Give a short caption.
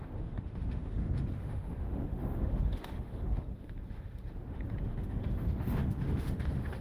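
Mountain bike descending a rough, stony singletrack, heard from a GoPro on the bike: a steady low rumble of wind and tyres on the trail, with frequent sharp rattles and clicks from the bike jolting over stones.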